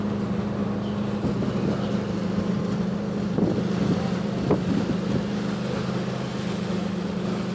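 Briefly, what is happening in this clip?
Steady low drone of the cacilheiro ferry Seixalense's diesel engines under way.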